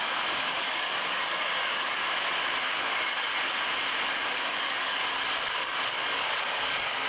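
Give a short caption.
John Deere lawn tractor engine running while it tows a seven-gang reel mower through the grass.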